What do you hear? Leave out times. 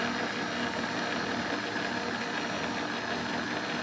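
Khind SM500P stand mixer's motor running, a steady whir that steps up in pitch as the speed dial is turned up from speed 1 through speed 4.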